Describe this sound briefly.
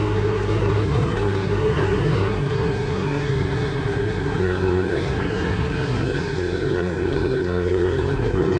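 50cc four-stroke single-cylinder engine of a Chinese Honda Monkey replica mini bike running steadily while riding, with wind rushing past.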